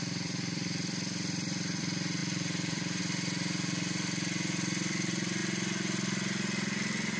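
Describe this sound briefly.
Early-1970s Sears Custom-7 garden tractor's engine running steadily as the tractor drives across the lawn.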